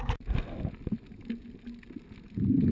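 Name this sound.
scuba bubbles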